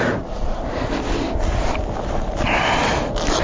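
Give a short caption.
A person breathing heavily close to the microphone, with noisy rushing breaths.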